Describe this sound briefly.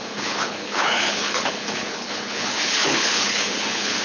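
A backpack being picked up and hoisted onto the shoulders: fabric and straps rustling.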